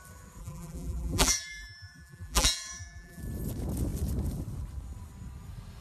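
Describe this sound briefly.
Rifle shots fired at steel targets, each hit answered by a metallic clang and ring from the steel plate. Single shots come first.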